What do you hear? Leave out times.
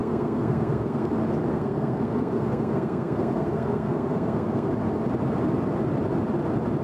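Steady in-flight cabin noise of a CC-150T Polaris (Airbus A310-based) tanker: jet engine and airflow rumble heard from inside the aircraft.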